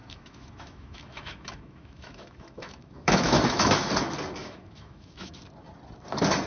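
A metal barbecue grill heaved into a pickup's cargo bed as scrap, landing with a loud metallic crash about three seconds in that rattles on for a second, then a second, shorter crash about three seconds later as it is shoved into place.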